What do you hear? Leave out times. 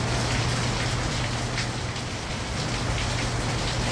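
Steady rain falling on a wet street, an even hiss with a few louder drops striking close by now and then. A faint low hum runs underneath.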